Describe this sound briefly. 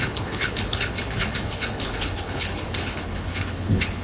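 Hand ratchet clicking in a rapid, even run as it turns a tap into a pre-drilled hole in a cast-iron Ford flathead block, cutting threads for a Lock-N-Stitch crack-repair pin.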